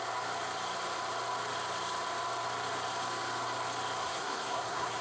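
Milling machine's spindle motor running at steady speed with a drill bit turning in the spindle, making an even hum and whine.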